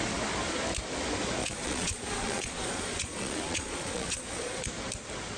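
Microtech Exocet double-action out-the-front knife firing its blade out and back repeatedly: nine sharp snapping clicks, about two a second.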